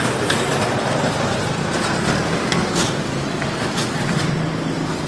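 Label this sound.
street traffic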